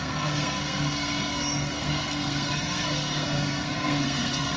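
Claas Jaguar 950 self-propelled forage harvester running steadily while chopping grass, together with the tractor pulling the trailer beside it: a loud, even machine drone with a constant hum.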